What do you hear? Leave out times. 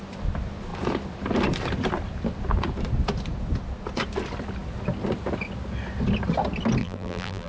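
Irregular knocks, rustling and splashing as fish are handled in a plastic bag and a plastic weigh-in basket, over a low rumble of wind on the microphone.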